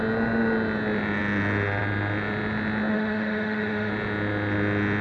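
Electric motor and propeller of a HobbyZone Champ RC plane running steadily in flight, heard through the onboard keychain camera's microphone as a loud, even whine. The plane is carrying a 17-gram camera that it can barely keep in the air.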